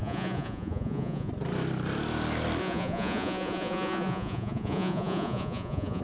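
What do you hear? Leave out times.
Yerf-Dog go-kart with a stage 4 modified Wildcat 223 single-cylinder engine being driven hard, the engine revving up and down.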